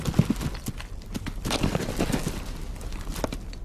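Bharal rams' hooves clattering and scrabbling on stony, dusty mountain ground as they chase each other in the rut. It is a quick run of sharp knocks, busiest at the start and around the middle, with a single hard knock near the end.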